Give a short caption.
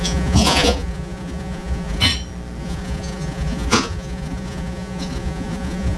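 Glass canning jars, a metal jar lifter and a stainless canning funnel clinking and knocking against each other and the counter, a handful of separate sharp clinks spread through, over a steady low hum.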